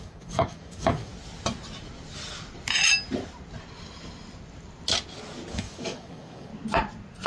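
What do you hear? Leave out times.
Kitchen knife cutting dragon fruit on a wooden cutting board.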